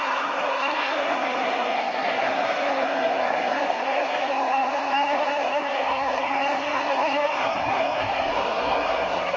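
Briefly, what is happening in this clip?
Remote-control model construction vehicle running with a steady engine-like drone, holding an even tone with light clatter.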